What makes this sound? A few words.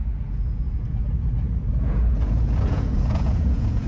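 car and trailer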